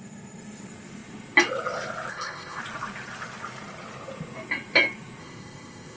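An enamelled cast-iron Staub pot: a sharp clank about one and a half seconds in, followed by a second or so of liquid splashing into the pot. Near the end, two clinks as the heavy cast-iron lid is set on.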